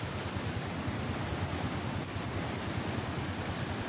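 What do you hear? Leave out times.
Flash-flood surge of muddy water rushing down a stepped stream bed, a steady, even rushing noise.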